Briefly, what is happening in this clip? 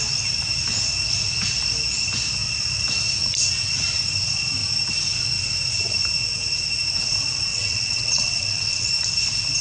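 Insects droning in a steady, unbroken chorus of two high tones, over a low rumble.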